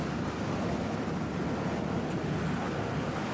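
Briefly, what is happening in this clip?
PET bottle washing and recycling machinery running, with shredded plastic flakes tumbling through drums and being thrown against a steel chamber wall: a loud, steady rushing noise.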